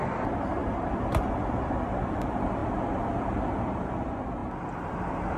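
Steady rush of Airbus A380 cabin noise from the engines and airflow, with a sharp click a little over a second in and a fainter click about a second later.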